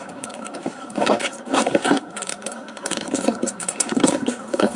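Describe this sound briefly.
Hand tools tightening screws and nuts on a metal bracket: irregular small clicks, scrapes and metallic taps of a driver and wrench.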